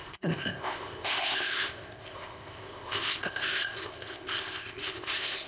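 Crushed ice rustling and clinking as a hand stirs freshly boiled shrimp through it in a bowl to chill them. It comes in uneven bursts with scattered clicks, the loudest burst about one and a half seconds in.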